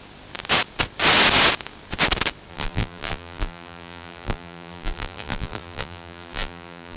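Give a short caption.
Crackling static and scraping noise on the FPV drone's camera audio as the landed, disarmed drone is handled: irregular sharp clicks and a few longer loud bursts over a steady hiss with a faint high whine.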